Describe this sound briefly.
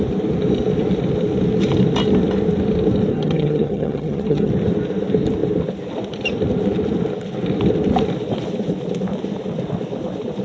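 Steady rumble of a two-wheeler rolling over the road, picked up through a handlebar-mounted camera, with light creaks and knocks from the mount and frame.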